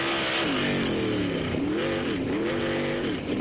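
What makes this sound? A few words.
race car engine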